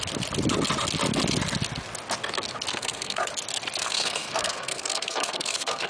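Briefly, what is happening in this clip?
Hard plastic wheels of a child's tricycle and the training wheels of a small bike rattling over a concrete sidewalk, with many sharp clicks and knocks.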